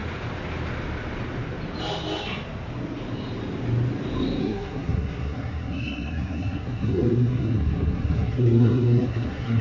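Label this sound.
vehicle engine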